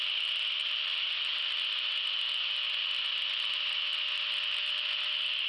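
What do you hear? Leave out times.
Power sander with a disc running steadily against a purpleheart wood handle, sanding it to shape: a loud, even, high-pitched rasping hiss over a faint steady motor whine.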